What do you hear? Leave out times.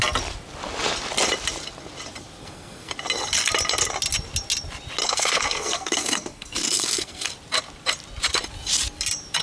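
Camp gear being handled: light metal clinks and knocks.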